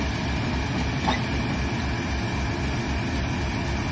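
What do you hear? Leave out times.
Class 37 diesel locomotive's English Electric V12 engine idling with a steady, regular low throb as the locomotive buffers up to the coaches.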